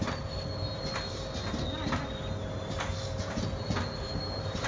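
YFMA-540A automatic laminating machine running: a steady hum with a high whine over it and irregular clicks and knocks, about two a second.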